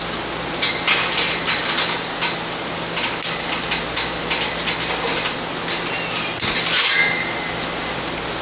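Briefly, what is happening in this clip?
Sharp metallic clicks and clanks of a small portable tabletop grill being handled.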